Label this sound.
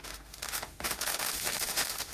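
plastic wrapper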